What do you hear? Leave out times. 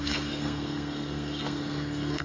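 Steady low hum of a small boat's motor, with a few sharp clicks and faint high bird chirps over it.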